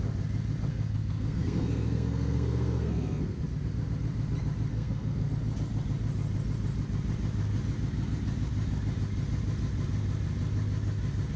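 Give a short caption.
Large touring motorcycle engine running at low speed and idling, with a throaty, pulsing note.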